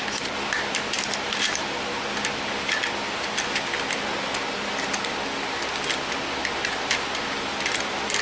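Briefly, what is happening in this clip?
Small metallic clicks and ticks of a dial indicator and its threaded adapter being handled and screwed into the timing plug hole of a Bosch VE diesel injection pump, over a steady background hum.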